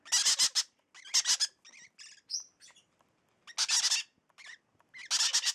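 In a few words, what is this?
parrot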